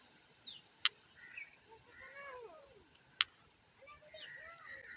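A cat meowing several times in short rising-and-falling calls, with two sharp clicks about a second in and again past the three-second mark.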